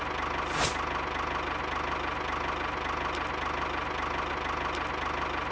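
Tractor engine idling with a steady, fast, even chug, with a short hiss about a second in.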